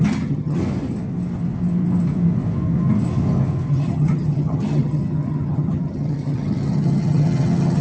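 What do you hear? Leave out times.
Hino Poncho small bus driving, heard from inside the passenger cabin: the diesel engine's steady low drone.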